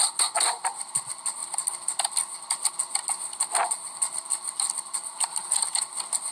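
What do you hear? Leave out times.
Computer keyboard typing.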